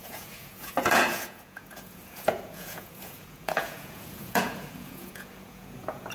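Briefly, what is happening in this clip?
Naan dough being mixed and kneaded by hand in a ceramic plate: sharp knocks of hand and dough against the plate at irregular intervals.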